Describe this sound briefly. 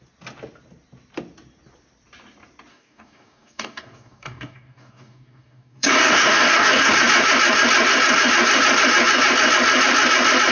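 1971 MG Midget's four-cylinder engine, rocker cover off, being started.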